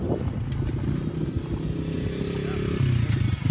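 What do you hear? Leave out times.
Golf cart driving along a sandy road, its motor running steadily.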